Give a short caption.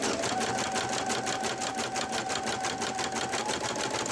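Brother NV2600 computerized embroidery machine stitching a design: rapid, even needle strokes over a motor whine.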